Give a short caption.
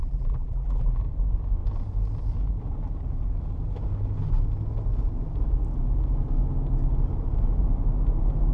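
A 1999 GMC Suburban's 5.7-litre V8 and road noise heard from inside the cab as the truck accelerates from low speed up to highway speed.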